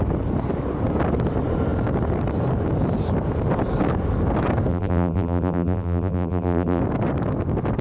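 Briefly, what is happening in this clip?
Wind buffeting the microphone on a moving motor scooter, mixed with the scooter's running and road noise; a steady, loud rush.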